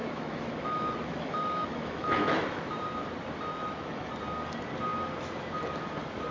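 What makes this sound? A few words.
reversing alarm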